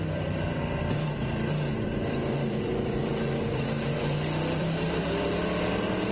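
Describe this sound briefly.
Vintage stock car's engine heard from inside the cockpit at racing speed.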